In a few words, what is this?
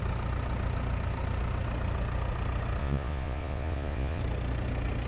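tractor engine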